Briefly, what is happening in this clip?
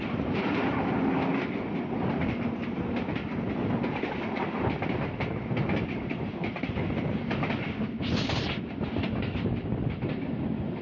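Passenger train running along the track, heard from inside the carriage: a steady rumble of wheels on rails with a rapid run of clicks and knocks.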